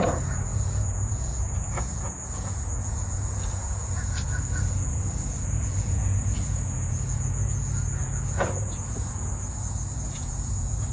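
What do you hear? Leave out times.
Steady high-pitched insect chorus, a continuous cricket-like trill, with a handful of sharp clicks and snaps as peppers are cut and picked.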